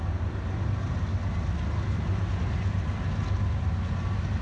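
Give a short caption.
Freight train hauled by diesel locomotives passing on the track.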